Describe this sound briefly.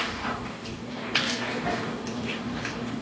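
Coins being set down on a tabletop.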